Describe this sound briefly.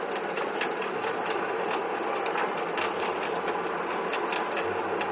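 Homemade chicken plucker running: a 3/4-horsepower electric motor belt-driving a spinning hub of rubber plucking fingers, with a steady hum.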